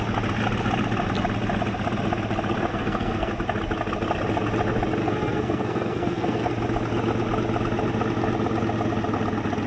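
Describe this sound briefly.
C2 Corvette's V8 engine running steadily at idle and low speed as the car creeps along and parks.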